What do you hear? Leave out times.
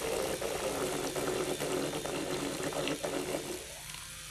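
Small homemade 3-volt DC motor drive spinning a propeller through gears and a 2 mm shaft, the propeller churning and splashing the water of a basin while the motor whirs.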